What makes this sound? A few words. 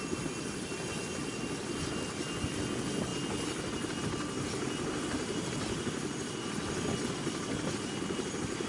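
helicopter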